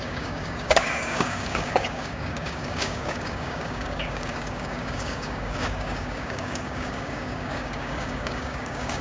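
Steady machine hum from the textile baler, with a few sharp plastic clicks and clacks from the strapping work around the bale, the loudest about half a second in.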